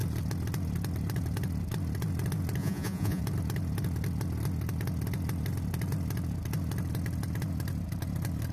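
A 1988 Yamaha RD350's air-cooled two-stroke parallel-twin engine idling steadily, loud and close, with a rapid crackle of exhaust pulses. The sound falls away over the last half second.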